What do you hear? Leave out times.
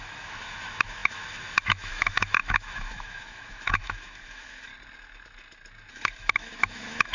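KTM 250 EXC two-stroke dirt bike engine revving and easing off while riding rough off-road terrain, heard muffled through a helmet camera housing. Frequent knocks and rattles come from bumps.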